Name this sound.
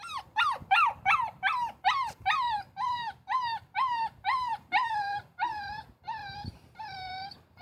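dog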